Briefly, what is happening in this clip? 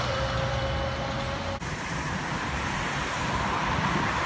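Electric low-floor trams running along street track.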